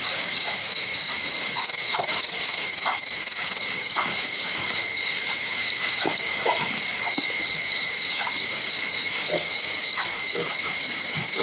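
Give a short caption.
Crickets chirping steadily.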